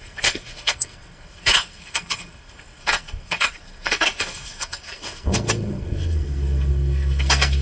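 Pressure flaking of Wyoming tiger (oil) chert with a bison pressure flaker: sharp, irregular clicks, about one or two a second, as small flakes snap off the point's edge. About five seconds in, a low steady hum starts underneath.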